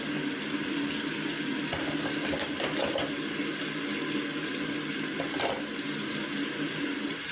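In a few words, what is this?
water tap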